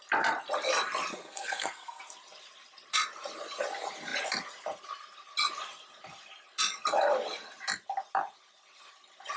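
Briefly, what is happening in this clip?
Metal slotted spoon scraping and knocking against the inside of an aluminium pressure cooker while stirring thick mutton masala, in irregular strokes with short pauses.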